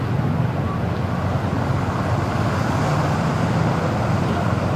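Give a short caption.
Steady traffic noise: vehicle engines running and tyres moving through shallow floodwater on a street.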